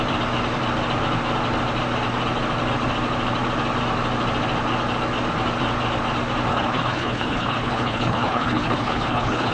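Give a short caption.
Metal lathe running steadily with a constant motor hum.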